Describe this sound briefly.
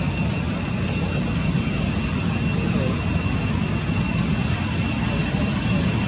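Steady outdoor background noise.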